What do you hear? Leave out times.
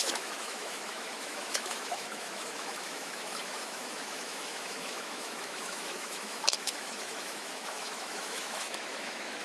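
Shallow river water running steadily over stones, with a few brief splashes as a hand reaches into the water.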